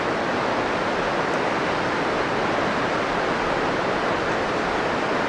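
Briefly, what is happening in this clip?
A steady, even rushing noise that continues unchanged.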